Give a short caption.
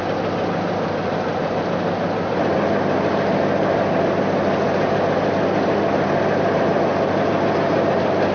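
ST44 (Soviet M62) diesel locomotive's two-stroke V12 engine running steadily with a low hum.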